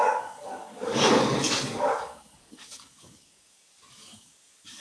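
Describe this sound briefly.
A dog barking indoors off camera.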